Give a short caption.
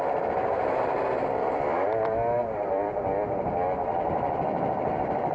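Small scooter engine heard from the rider's seat, its pitch rising and falling as the throttle is opened and closed, over wind and road noise.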